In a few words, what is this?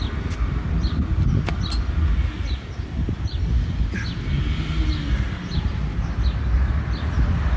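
bird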